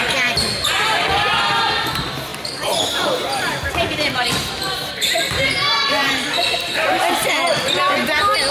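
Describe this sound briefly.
A basketball being dribbled and bounced on a gym court during a game, mixed with players' and spectators' voices in the hall.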